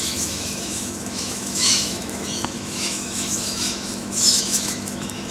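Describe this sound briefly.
A rainbow lorikeet tussling with a fleece slipper on a tiled floor makes short, soft scuffles and rustles.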